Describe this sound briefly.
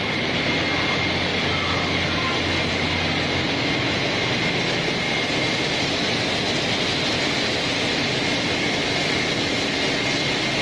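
Machinery of a wire electroplating production line running: a loud, steady mechanical noise with thin high whines over it.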